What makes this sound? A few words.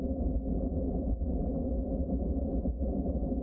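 bicycle riding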